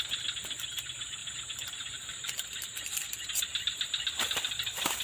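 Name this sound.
insects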